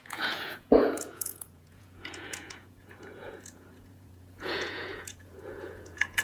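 Tools and small metal parts being handled on a workbench: one sharp knock about half a second in, then light clicks and soft breaths while the aluminium housing of the rolling mill is worked on by hand.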